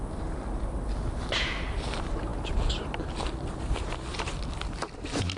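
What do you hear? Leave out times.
Crickets chirring in the dark.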